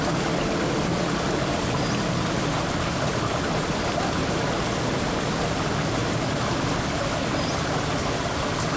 Wedgewood St, Burnaby, BC, Canada - Early July morning. A bird, some planes, and a dog.